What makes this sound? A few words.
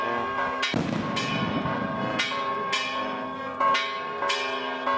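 church bell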